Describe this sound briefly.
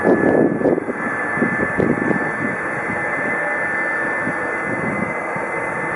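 Boeing 747-400's four Pratt & Whitney PW4056 turbofans running at low thrust as the jet taxis, a steady high whine over a broad rumble that swells unevenly in gusts.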